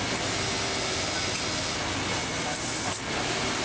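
Industrial high-speed overlock sewing machine (Racing MCA18K-38-TR on a Pegasus EX5100-type head) running steadily as fabric is fed through it, with a brief dip a little past three seconds in.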